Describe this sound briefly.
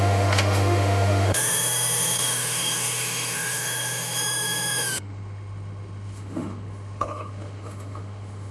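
Table saw running and cutting walnut: a steady motor whine in several short clips.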